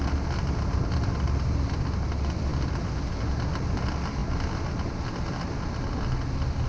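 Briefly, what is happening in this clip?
City bus driving along a road, heard from inside at the front: a steady low engine drone mixed with road rumble.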